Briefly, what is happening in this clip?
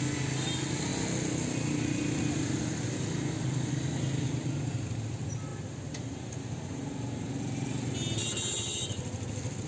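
Busy street traffic, mostly motorcycles and cars running close by, a steady engine rumble that swells and fades as vehicles pass.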